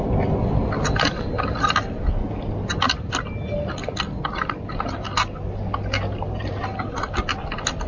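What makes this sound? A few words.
fishing reel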